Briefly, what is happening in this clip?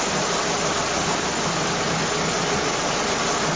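A vintage fire engine's engine running steadily at idle.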